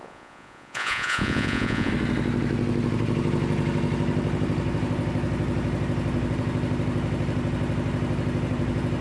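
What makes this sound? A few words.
motorcycle engine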